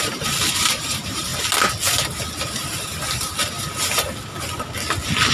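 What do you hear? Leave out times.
Plastic bubble wrap and packaging crinkling and crackling as it is pulled off a small parcel by hand: an irregular run of sharp crackles and snaps.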